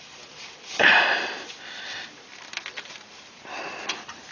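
Short noisy sniffs or breaths close to the microphone, the loudest about a second in, with a few smaller ones around four seconds in.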